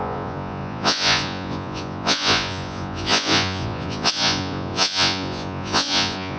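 Beretta APX CO2 BB pistol firing six shots of steel BBs at uneven intervals about a second apart. Each shot is a sharp crack followed a moment later by a softer, drawn-out sound.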